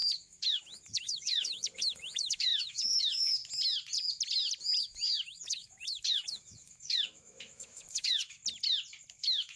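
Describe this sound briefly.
Bar-winged prinia (ciblek) singing: fast runs of sharp, high, down-slurred chirps, one after another with short breaks between bursts.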